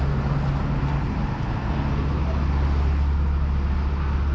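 A motor vehicle's engine running close by, a steady low drone that eases near the end, over general street traffic.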